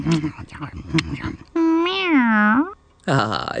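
A cat's single long meow, about a second long and dipping and rising in pitch, some two seconds in. It follows a short stretch of indistinct voice.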